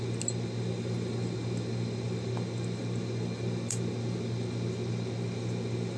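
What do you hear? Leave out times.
Steady mechanical hum, with a few light clicks from handling a CR2032 coin-cell battery and the plastic casing of a 2017 Honda Civic key fob.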